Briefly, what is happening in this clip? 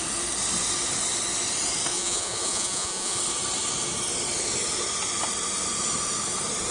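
Steam locomotive letting off steam: a loud, steady hiss that slowly fades.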